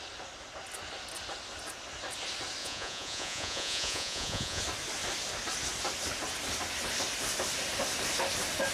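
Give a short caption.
Steam train approaching and passing.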